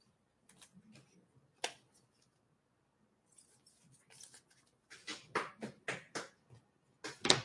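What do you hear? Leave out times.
Foil trading-card packs being torn open and cards being handled.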